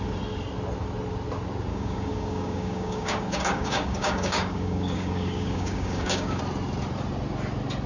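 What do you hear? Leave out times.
Small metal clicks and taps from a screwdriver and hinge hardware being worked on a sheet-steel grill cabinet door.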